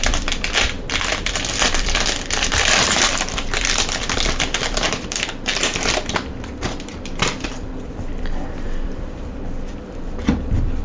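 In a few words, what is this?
card pack wrapper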